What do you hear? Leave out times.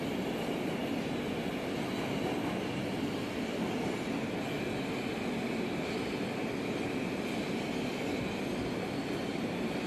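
New York City F subway train running through a tunnel, heard from inside the car: a steady rumble of wheels on rail with a faint high whine above it.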